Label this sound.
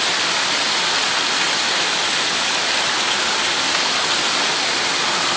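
ambient noise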